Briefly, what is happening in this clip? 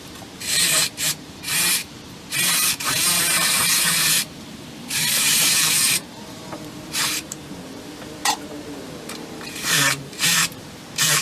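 Fillet knife cutting through a sheepshead's scales and bones.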